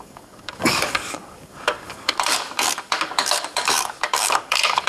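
Hand socket ratchet clicking in quick, uneven runs as the upper shock mount bolt on a Suzuki GSX-R 1000 is spun loose.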